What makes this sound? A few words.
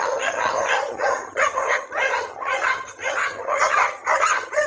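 dog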